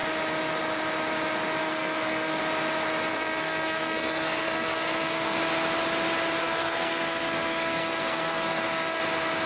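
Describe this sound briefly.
FX-61 flying wing's electric motor and propeller running at a steady cruise throttle, heard from the camera on the airframe: a steady buzzing hum that drifts only slightly in pitch, over a constant rush of air.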